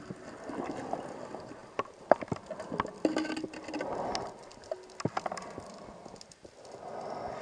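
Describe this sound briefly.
Scuba diver breathing through a regulator underwater.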